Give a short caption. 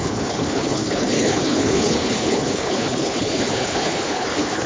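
Ocean surf breaking over rocks.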